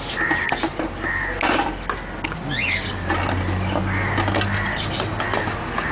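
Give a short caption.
Crows cawing several times, with sharp clicks and knocks in between.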